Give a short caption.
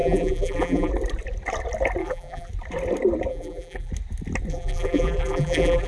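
Water sloshing and gurgling heard underwater, muffled, over a steady low rumble, with occasional faint clicks.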